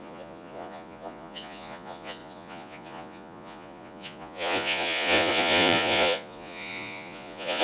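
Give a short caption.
Instant noodles being slurped.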